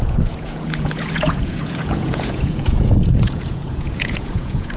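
Wind buffeting the microphone in uneven gusts, with a few light clicks and taps near the end.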